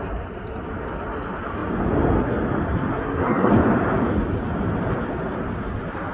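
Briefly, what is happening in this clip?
Jet airliner's engines passing low on landing approach.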